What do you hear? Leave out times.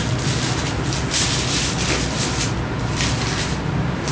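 Plastic bag and protective plastic wrapping rustling and crinkling as they are pulled off a full-face motorcycle helmet and its visor, in irregular bursts with a few sharp clicks of handling.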